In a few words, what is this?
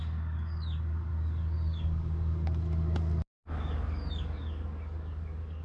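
bird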